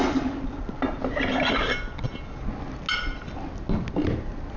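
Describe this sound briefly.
Machined aluminium engine parts handled on a workbench.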